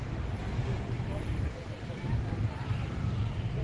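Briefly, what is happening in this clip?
Busy street ambience: a steady low rumble of car and motor scooter traffic with people's voices in the background.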